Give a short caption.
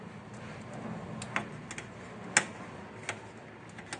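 Irregular plastic clicks, snaps and knocks as an HP LaserJet printer's casing is pried and unclipped by hand.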